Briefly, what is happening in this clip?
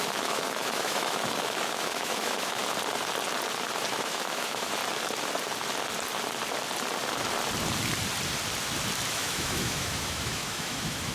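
Heavy rain falling steadily on a pond.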